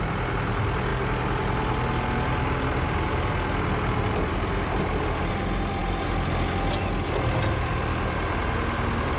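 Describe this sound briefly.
Mahindra four-wheel-drive tractor's diesel engine running steadily as the tractor pushes a front-loader bucket of dirt.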